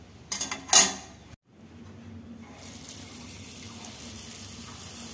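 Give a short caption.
Deep-frying in a steel kadhai.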